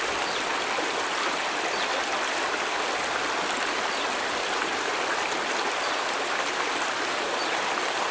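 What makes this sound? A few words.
stream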